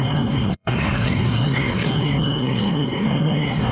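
Crickets and other night insects chirping steadily: a fast pulsing high trill together with a lower chirp repeating about twice a second. The sound cuts out completely for an instant about half a second in.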